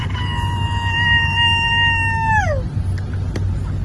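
A person's long, high-pitched squeal held on one note for about three seconds, sliding down and stopping near the end, over the low rumble of the moving car.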